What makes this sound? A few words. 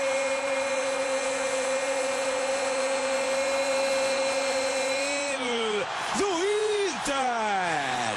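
commentator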